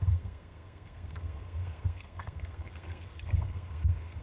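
Kayak being paddled: faint splashes and drips of water from the paddle, with low dull knocks every second or so and one sharper knock about three and a half seconds in.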